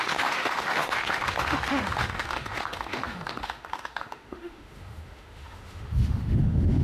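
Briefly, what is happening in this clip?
Applause from a crowd of guests.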